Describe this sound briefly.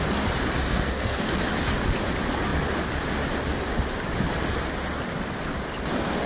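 Whitewater rapids rushing loudly and steadily around the kayak.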